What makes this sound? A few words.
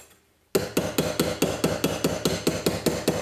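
hammer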